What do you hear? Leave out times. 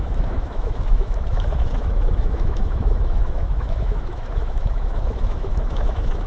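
Steady ambience of rushing, flowing water with a deep low rumble underneath, unchanging throughout.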